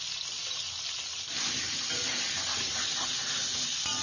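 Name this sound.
frying food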